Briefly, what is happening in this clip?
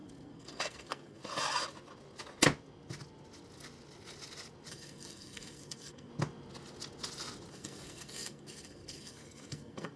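Plastic cling wrap crinkling and tearing in irregular bursts as avocado halves are wrapped by hand.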